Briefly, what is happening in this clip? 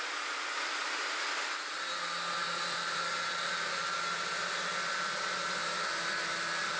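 Angle grinder cutting into a steel beam: a steady motor whine under the harsh hiss of the disc on metal.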